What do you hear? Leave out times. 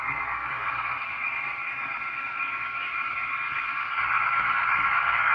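HO scale model diesel locomotive (a Norfolk Southern F7) running on the layout.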